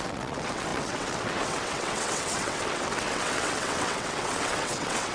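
Strong wind buffeting the camera microphone: a loud, continuous rush with small surges.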